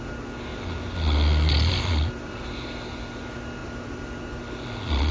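Dog snoring: two loud, low rumbling snores about four seconds apart, each ending in a hiss, with quieter breathing between them.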